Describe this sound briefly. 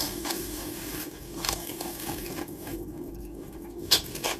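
Crisp fried kadyuri, glutinous-rice puffs coated with rice syrup and popcorn, being bitten and chewed: sharp crunches come at irregular intervals.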